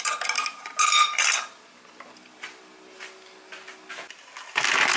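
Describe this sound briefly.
A few light clinks and knocks of chopsticks against a pot being cleared away.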